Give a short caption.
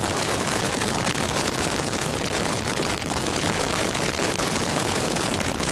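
Motorcycle riding at road speed, recorded from a camera mounted on the bike.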